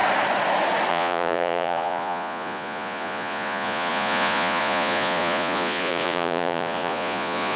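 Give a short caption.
Highway traffic passing close by, heavy trucks and cars one after another.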